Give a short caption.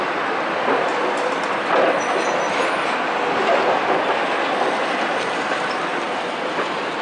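CAT 374F excavator's C15 ACERT diesel and hydraulics running steadily while its demolition grapple works concrete and timber rubble. Scattered sharp clanks and crunches of debris and steel are heard.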